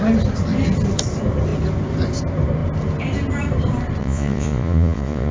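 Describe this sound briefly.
Edinburgh tram (CAF Urbos 3) pulling into a stop.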